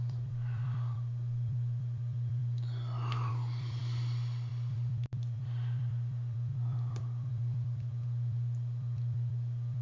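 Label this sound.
electrical hum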